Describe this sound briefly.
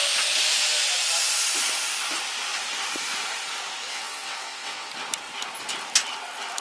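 Steam locomotive venting steam in a loud hiss, in two long blasts.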